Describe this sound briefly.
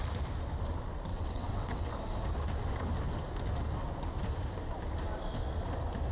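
Basketball court ambience in a large hall: a steady low rumble.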